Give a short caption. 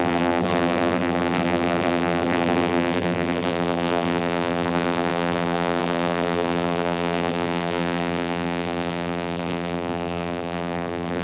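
Steady wash of sea surf breaking on a sandy beach.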